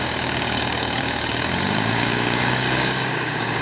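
Mahindra 575 DI tractor's four-cylinder diesel engine running under heavy load, hauling a fully loaded sugarcane trolley. The engine note climbs a little about two seconds in and then holds steady.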